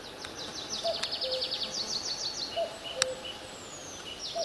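Wild birdsong: a songbird delivering rapid trills of short, high notes in two runs, with a gap in the middle, while a faint lower two-note call repeats about every second and a half.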